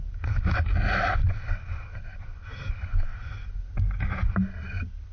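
Skis running through deep powder, with a steady low wind rumble on an action camera's microphone and bursts of snow hiss during turns. Two sharp knocks, about three and a half seconds in and again just before the end.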